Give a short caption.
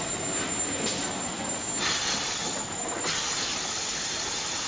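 Train running slowly with a couple of wheel clicks over rail joints.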